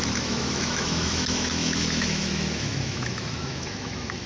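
A steady engine drone running in the background, with light plastic clicks and taps as toy cars are lifted off a toy car-carrier trailer.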